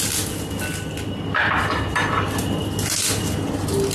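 Crisp fried papdi wafers snapping and crackling as they are broken by hand into a glass bowl. The crackles come in a few short bursts, about a second and a half apart.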